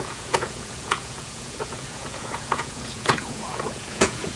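Handling noise: a few sharp clicks and knocks over a steady hiss, as a USB cable is fumbled into a port on the back of an iMac.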